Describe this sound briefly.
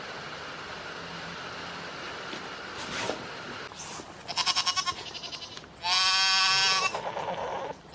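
Goat bleating repeatedly.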